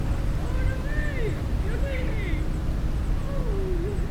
Experimental ambient of a public park. By laying the microphones on the ground under the bench I was using sound from quite a distance seems to have been picked up. Recorded with a Sound devices Mix Pre 3 and 2 Beyer lavaliers.